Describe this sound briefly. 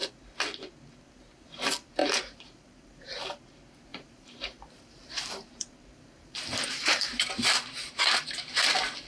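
Irregular rustling, scraping and knocking of hand work as wooden boards are set along the base of a log wall.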